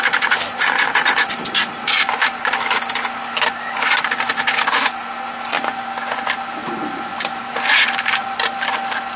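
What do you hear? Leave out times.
Small plastic parts clicking, knocking and rattling as 3D-printed clock gears and frame pieces are handled and fitted together by hand.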